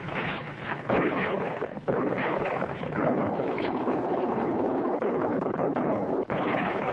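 Battle sounds on an old film soundtrack: a sudden loud blast about a second in, then a sustained noisy rush of firing, with brief breaks, that cuts off just before the end.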